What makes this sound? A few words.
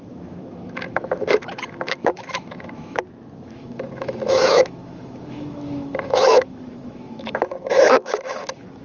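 cordless drill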